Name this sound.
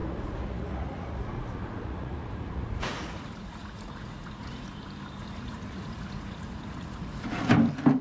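gas burner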